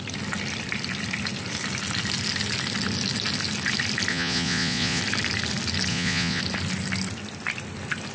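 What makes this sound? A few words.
frying food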